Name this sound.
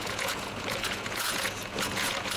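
car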